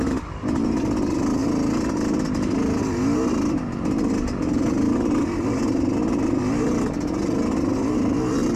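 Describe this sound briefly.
Yamaha YZ125X 125 cc two-stroke single-cylinder dirt bike engine running hard under throttle while riding.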